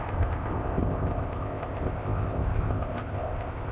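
KTM 390 Adventure's single-cylinder engine running with a low, steady hum under a loud, even rushing noise.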